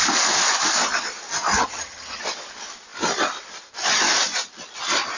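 Thin plastic bag crinkling and rustling in irregular bursts as it is pulled off a capsule coffee machine, with a short low thump near the end.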